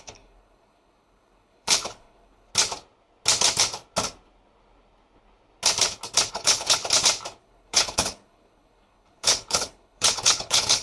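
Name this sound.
typewriter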